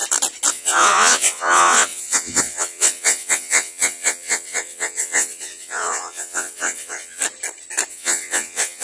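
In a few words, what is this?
egret chicks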